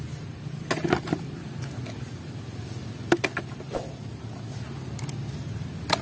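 Muddy plastic toy vehicles knocking lightly on a concrete floor as they are handled and set down, a handful of short clacks spread apart, over a steady low hum.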